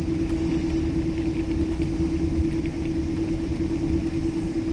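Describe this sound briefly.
Airliner cabin noise while taxiing after landing.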